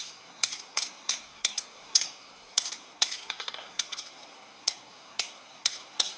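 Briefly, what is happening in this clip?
Blacksmith's hand hammer striking a red-hot steel bar on an anvil.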